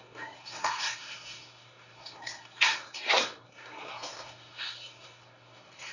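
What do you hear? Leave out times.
Panini Prizm trading cards and their foil packs being handled: irregular sharp clicks and snaps as cards are tapped and flicked through, with short stretches of pack wrapper crinkling.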